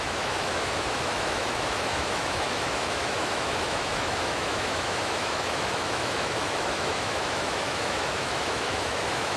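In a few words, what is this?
noise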